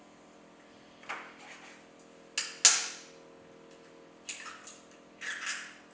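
Eggs being cracked with a knife over a Thermomix mixing bowl: several sharp taps of the blade on the shells as they break, the loudest about two and a half seconds in. A steady low hum runs underneath.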